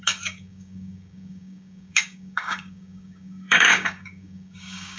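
A steel spoon clinking against a stainless steel pan a few times, with the loudest clink about four seconds in, followed by a soft scrape near the end.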